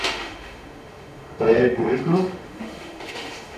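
A short burst of a person's voice about halfway through, the loudest sound. Around it are light handling noises, like papers and envelopes being moved on a table.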